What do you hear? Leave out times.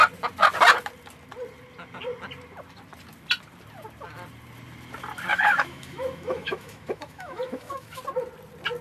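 A mixed flock of domestic chickens and helmeted guineafowl calling and clucking.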